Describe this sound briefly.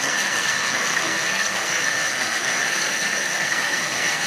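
Small electric motor of a model railway locomotive whining steadily as it hauls a goods train round the track.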